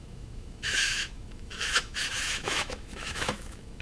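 A vinyl LP's paper inner sleeve rubbing and sliding against the shrink-wrapped cardboard album jacket as it is handled and pushed back in: a few short rustling scrapes, the loudest about a second in and another about two seconds in.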